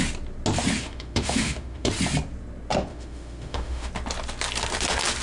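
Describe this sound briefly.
Foil-wrapped Prizm basketball card packs and their retail box handled and torn open by hand: irregular bursts of tearing and crinkling.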